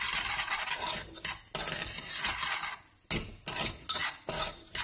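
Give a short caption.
Dalia (broken wheat) roasting in ghee in a pressure cooker, stirred and scraped against the pot in quick strokes that clink and rasp.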